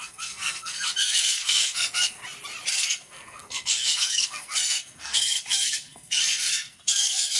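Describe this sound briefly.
A flock of white-eyed parakeets (maritacas) screeching.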